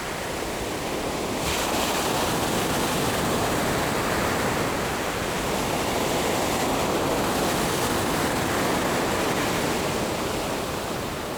新城村, Xincheng Township - Sound of the waves
Sound of the waves, The weather is very hot
Zoom H6 MS+Rode NT4